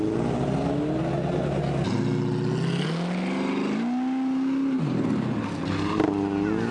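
Autocross cars accelerating hard through the cone course: the engine note climbs in pitch twice, drops suddenly about five seconds in as the driver lifts or shifts, then climbs again near the end.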